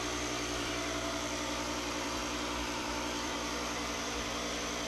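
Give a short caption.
Ryobi 18V cordless fogger's battery-powered motor running steadily while it sprays a mist: a continuous, even machine hum made of several steady pitched tones.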